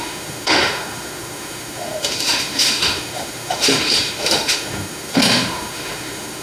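Knocks and clattering from things being handled at a kitchen sink and garbage disposal: one sharp knock about half a second in, a run of small rattling clicks over the next few seconds, and another sharp knock about five seconds in.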